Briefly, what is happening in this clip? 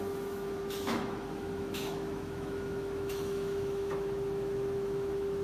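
Woodworking router center running, its spindle giving a steady high whine, with short hisses and clicks at intervals.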